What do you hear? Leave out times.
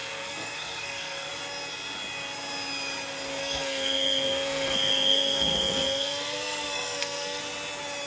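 Electric mixer running steadily as it beats frosting in a bowl, with a steady motor whine.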